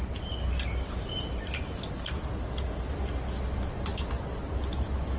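Steady high-pitched insect trilling from the surroundings, with scattered light clicks of metal spoons against paper lunch boxes and a few short high chirps, over a low rumble.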